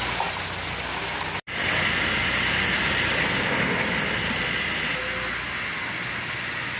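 Steady drone of running engine machinery with a hiss over it, broken by two brief dropouts, one about one and a half seconds in and one near the end.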